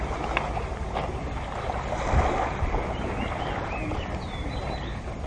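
Small waves lapping on a sandy, pebbly shore with wind rumbling on the microphone. A couple of light clicks and a few faint short chirps in the middle.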